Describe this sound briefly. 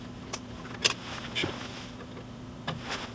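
Handling noise from wiring a breaker in a sheet-metal air-handler cabinet: scattered sharp clicks and knocks of wire and metal.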